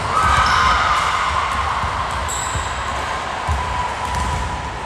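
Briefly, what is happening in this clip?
Indoor volleyball play echoing in a large gym: ball strikes and thuds on the hardwood, with players' brief calls.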